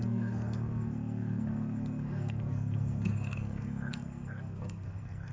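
Soft chewing and small clinks of a fork against a plate while twirling spaghetti, over a low steady hum that eases off after about four seconds.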